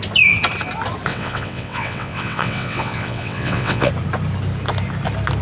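Guinea pigs eating from a plastic plate: scattered small clicks and rustles of nibbling and shuffling feed. About half a second in comes one short, high chirp that falls in pitch, the loudest sound.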